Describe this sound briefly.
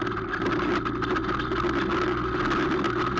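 250 cc quad ATV engine running hard, heard onboard.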